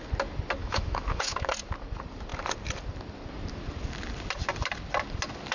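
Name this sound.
zipper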